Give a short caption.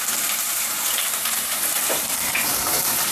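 Chopped red onions sizzling in hot oil in a stainless steel pan: a steady, fairly quiet hiss with scattered small crackles.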